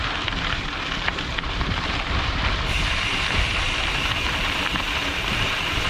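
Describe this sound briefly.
Mountain bike tyres rolling over hard-packed dirt and gravel: a steady hiss with a low rumble of bumps underneath.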